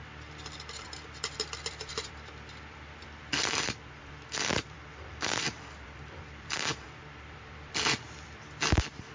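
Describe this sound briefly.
Arc (stick) welder striking and breaking a short arc over and over on scrap iron.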